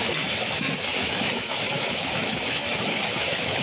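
Water splashing as fish thrash in a seine net being hauled through shallow pond water, a steady churning with a couple of sharper splashes about half a second in.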